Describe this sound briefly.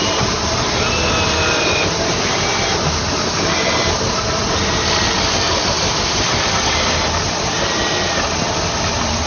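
Steady low rumble of a Tiara 2700 Open fishing boat's engine running, with wind and water noise over the open lake.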